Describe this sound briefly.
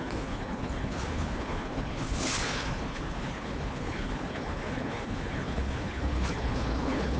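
City street traffic: a steady hum of cars going by.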